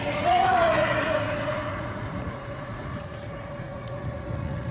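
FT012 RC speedboat's brushless motor running with a steady high whine. About half a second in the pitch rises briefly with a louder rush of noise, then falls back and holds steady.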